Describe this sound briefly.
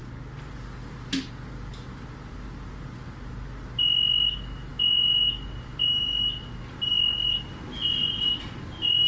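Metro train's door-closing warning.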